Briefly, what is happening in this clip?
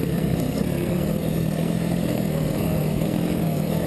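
Motocross bike engine heard on board from the rider's camera, revving hard and easing off again and again as the rider works the throttle and gears around the track.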